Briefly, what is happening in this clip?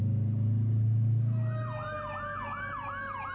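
Fire truck sirens.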